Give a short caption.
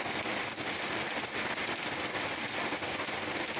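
Heavy rain falling steadily: an even hiss with the close tapping of many drops.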